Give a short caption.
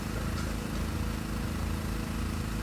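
Diesel engine of a high-reach demolition excavator running steadily with a low drone.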